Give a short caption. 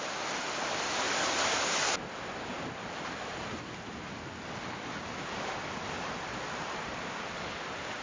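Waves breaking and washing up on a rocky shore, a steady rushing wash, with wind buffeting the microphone.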